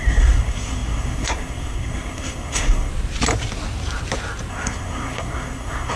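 Plastic oil filler cap being twisted shut on the valve cover, with a sharp click at the start, then a few isolated faint clicks and ticks with the engine off.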